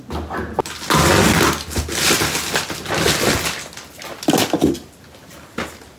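Packaging rustling and crinkling as a grocery delivery box and its insulated plastic bag are unpacked by hand, in irregular bursts, the loudest about a second in.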